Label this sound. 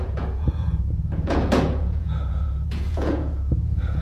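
breathing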